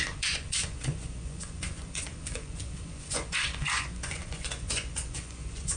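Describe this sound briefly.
Tarot cards being shuffled by hand: faint, irregular flicks and snaps of card edges, coming in small clusters.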